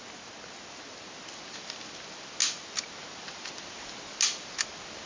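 Hand staple gun stapling a paper target to a tree trunk: four sharp snaps in two pairs, the first of each pair the louder.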